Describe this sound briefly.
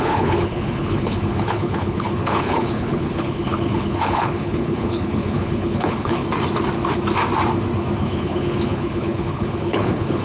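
A bricklayer's steel trowel tapping on red bricks.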